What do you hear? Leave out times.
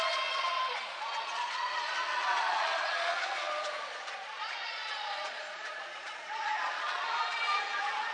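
Voices of a crowd shouting and calling out in a large sports hall, rising and falling in phrases, with a basketball bouncing on the hardwood court.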